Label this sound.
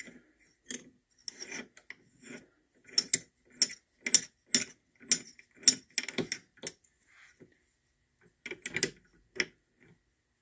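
drill chuck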